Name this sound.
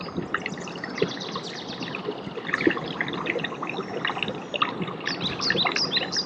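birds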